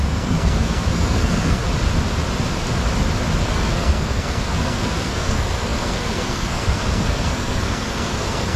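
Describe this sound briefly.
Heavy rain pouring down in a thunderstorm, with thunder rumbling low underneath.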